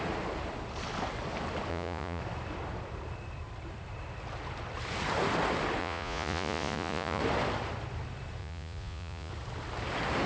Jinning Township, Kinmen County - the waves
Sound of the waves
Zoom H2n MS+XY